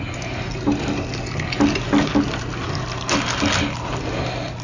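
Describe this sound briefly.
Meat grinder working raw chicken breast: wet squishing of the meat being pushed into the feed tray and forced through the grinder, over a faint steady hum, with a few sharp knocks.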